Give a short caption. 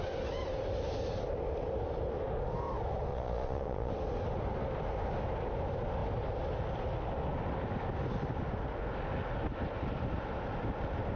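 Wind buffeting the action camera's microphone over the steady roar of longboard wheels rolling on asphalt at downhill speed.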